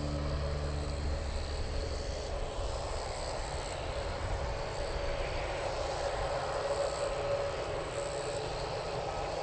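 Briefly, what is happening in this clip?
Airbus A320neo jet engines running at a distance.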